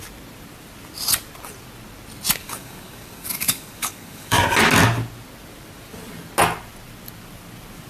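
Scissors snipping through yarn, trimming a pompom: scattered short snips, a quick cluster of several about halfway through that is the loudest, and one last snip a couple of seconds later.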